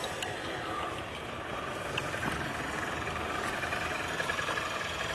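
Motor scooter's small engine running steadily as the scooter rides up and comes to a stop.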